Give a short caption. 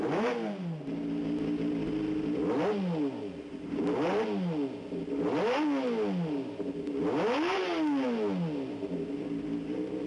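Suzuki GSX-R250R's 250 cc inline-four engine, fitted with Keihin FCR28 carburetors and a full aftermarket exhaust, blipped on the throttle while the bike stands still: six quick revs, each rising sharply and falling straight back. After the last one it settles to a steady idle.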